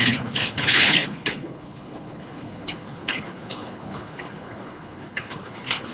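Sheets of paper rustling in the hands about half a second in. Then a run of short chalk scratches and taps on a blackboard as figures are written.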